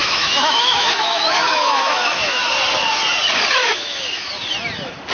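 Several radio-controlled cars' motors whining together, the pitch rising and falling with throttle as they race down a concrete slope. The whine cuts off suddenly about three and a half seconds in.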